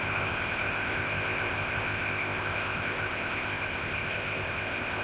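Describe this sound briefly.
Upper Falls of the Yellowstone River, the swollen river pouring over the 109-foot drop: a loud, steady rush of falling water.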